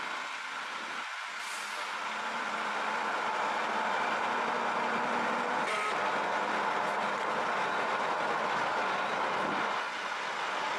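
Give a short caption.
Tatra 8x8 truck's diesel engine running steadily at working speed while its tree spade lifts a root ball, with a few short air-release hisses.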